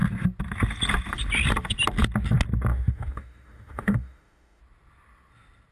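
Close rubbing and knocking on a helmet-mounted camera, a dense run of handling noise that stops about four seconds in.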